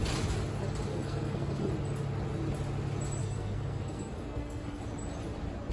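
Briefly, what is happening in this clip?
Interior sound of a 2020 New Flyer XD40 diesel transit bus under way: a steady engine and drivetrain hum over road rumble.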